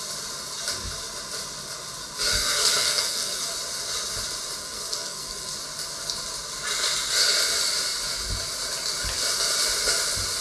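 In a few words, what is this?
cooking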